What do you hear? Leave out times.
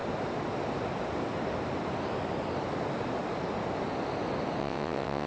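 River rapids rushing steadily over rocks: a constant, even water noise.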